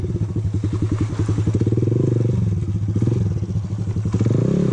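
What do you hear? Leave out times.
Honda MSX 125's single-cylinder four-stroke engine running as the bike is ridden off road over rough ground, the revs wavering up and down with the throttle, with occasional knocks and rattles from the bike over bumps.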